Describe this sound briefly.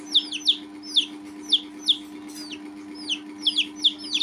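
Baby chicks peeping.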